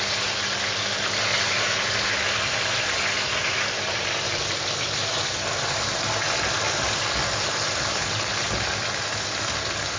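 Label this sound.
deep frying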